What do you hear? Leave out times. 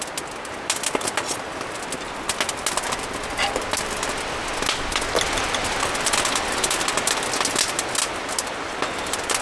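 Open wood campfire crackling.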